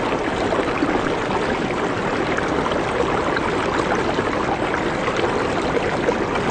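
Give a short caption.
Steady rushing water, a dense even hiss with no breaks.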